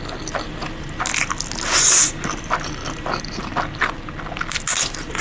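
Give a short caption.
Close-miked eating of spicy instant fire noodles: scattered small clicks.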